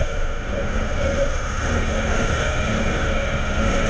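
ATV engine running steadily under way on a dirt track, its pitch wavering a little as the throttle shifts.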